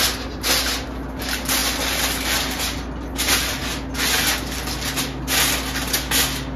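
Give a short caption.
Sheet of aluminium foil crinkling as hands press and tuck it loosely over a roasting pan, in spells with brief pauses.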